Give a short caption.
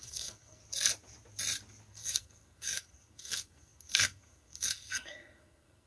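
Pink coloured pencil being twisted in a small plastic manual pencil sharpener.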